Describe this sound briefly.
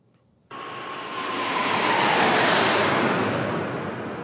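A formation of four military jets passing low overhead.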